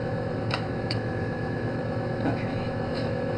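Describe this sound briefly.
Steady electrical hum with a few faint, short clicks.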